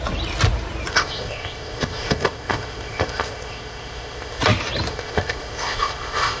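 Chef's knife slicing a red bell pepper on a cutting board: scattered light taps of the blade striking the board at uneven intervals, with one sharper knock about four and a half seconds in.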